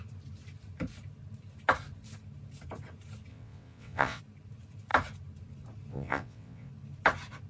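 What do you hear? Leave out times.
Knife blade knocking on a plastic cutting board while slicing a sushi roll into pieces: about a dozen separate taps at uneven intervals.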